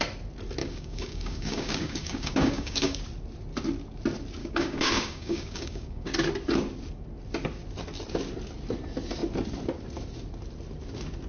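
Clear plastic stretch film being pulled off its roll and wound around a laser printer: irregular crinkling and crackling of the plastic, with a few sharper, louder crackles scattered through.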